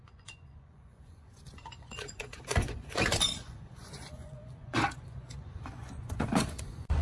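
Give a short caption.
Scattered metallic clinks, knocks and scrapes as a truck wheel hub is worked and slid off its axle spindle by hand.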